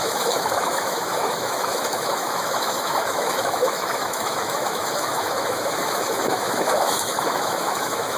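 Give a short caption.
Shallow rocky creek flowing and trickling steadily, with a few short splashes as hands dip and scoop in the water.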